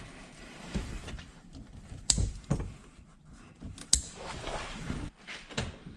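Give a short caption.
Hands working a wiring harness with zip ties: rustling and scraping of wires and plastic, with a few sharp clicks as ties are fastened and their tails snipped with cutters.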